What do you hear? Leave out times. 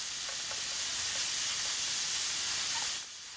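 Hot nitrogen gas hissing steadily from a nitrogen plastic welder's nozzle as it heats a crack in a polyethylene tank for welding.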